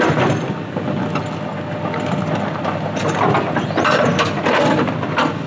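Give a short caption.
Hydraulic breaker on a Cat excavator hammering rock in short bursts of rapid blows, with the excavator's diesel engine running steadily underneath.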